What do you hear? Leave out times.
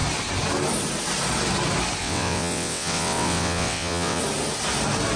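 Carpet-cleaning extraction wand pulling water from carpet under strong vacuum suction.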